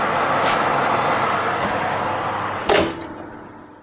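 Fan oven's convection fan running steadily, with a light click about half a second in and the oven door shutting with a thump about three seconds in; the fan sound then fades away.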